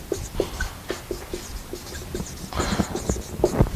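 Dry-erase marker writing a word on a whiteboard: a faint run of short strokes.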